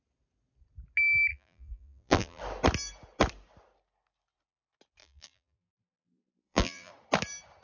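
A shot timer beeps once, then a pistol fires three shots about half a second apart. Light clicks of a magazine reload follow, then three more shots.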